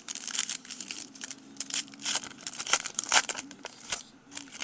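Foil wrapper of a 2010 Panini Gridiron Gear football card pack crinkling and tearing as it is ripped open by hand, in a fast irregular run of crackles. The loudest crackle comes a little past three seconds in.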